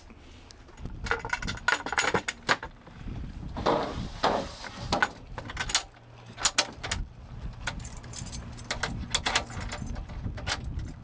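Keys jangling with a quick run of clicks, clinks and knocks, typical of a sailboat's hatch and lock being closed up. A steady low hum joins in about five and a half seconds in.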